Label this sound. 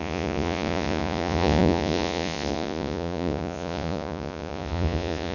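ocean waves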